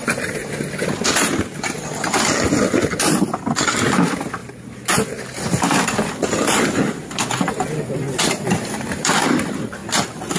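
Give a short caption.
Shovels and hoes scraping and chopping into sand and gravel, in many irregular strokes.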